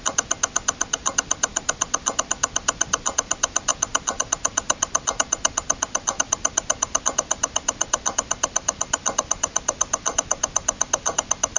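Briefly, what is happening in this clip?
Grand Seiko T0 Constant-force Tourbillon hand-wound movement ticking steadily, its escapement beating at 28,800 vibrations per hour.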